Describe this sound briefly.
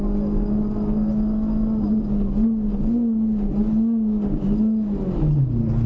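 Inside the cabin of a Renault Clio RS rally car, its two-litre four-cylinder engine revving hard through the gears, the pitch climbing and dropping back with each upshift. It holds high revs for a long stretch.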